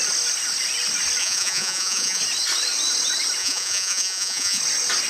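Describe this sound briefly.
A steady, high-pitched chorus of insects in tropical forest, running without a break.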